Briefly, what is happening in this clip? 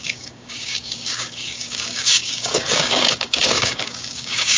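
Ribbon and cardstock rustling as hands wrap a ribbon around a folded card and tie it into a bow.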